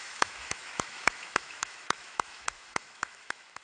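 Audience applause in a theatre hall, slowly fading, with one pair of hands clapping close to a microphone, sharp and regular at about three or four claps a second.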